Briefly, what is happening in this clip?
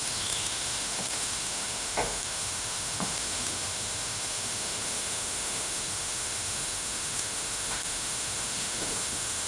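Mung-bean-filled dough balls frying in hot oil in a pan: a steady sizzle with scattered sharp clicks and pops.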